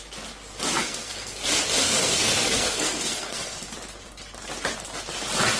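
Plastic crisp packets crinkling and rustling as they are handled, in several uneven stretches with a few sharp crackles.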